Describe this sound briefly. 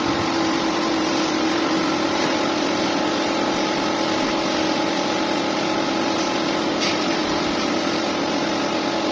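A steady mechanical hum made of several unchanging tones over a constant whir, with a few light clicks and taps over it.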